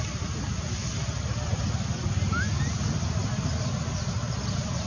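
Outdoor ambience: a steady low rumble under an even hiss, with one sharp click just after the start and a single short rising chirp about two and a half seconds in.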